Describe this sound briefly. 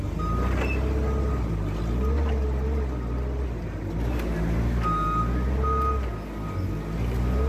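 Forklift at work: its motor hum repeatedly rises and falls in pitch as it moves and lifts.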